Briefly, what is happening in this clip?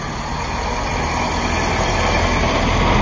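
1929 Ford Model A pickup's four-cylinder engine running as the truck drives off across the lot.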